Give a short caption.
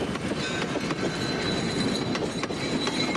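Steam locomotive on a two-foot-gauge railroad: its whistle ends a blast.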